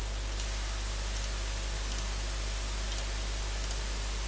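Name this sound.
computer mouse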